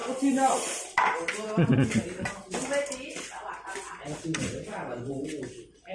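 A knife strikes a wooden chopping board once, sharply, about half a second in. Softer knocks and clinks of the knife and plates follow, mixed with laughter and low voices.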